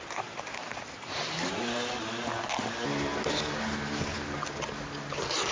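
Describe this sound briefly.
Cardboard packaging and paper being handled: box flaps folded and slid open, an inner cardboard tray pulled out, paper manuals leafed, with scattered taps, clicks and scraping rustles.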